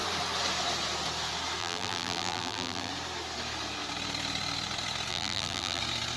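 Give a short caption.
Swaraj 744 FE tractor's three-cylinder diesel engine running under load as it pulls a rotavator through wet paddy mud, its pitch wavering slightly as the load changes.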